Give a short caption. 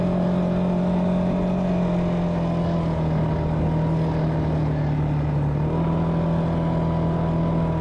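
ATV (quad bike) engine running under way, heard from the rider's seat.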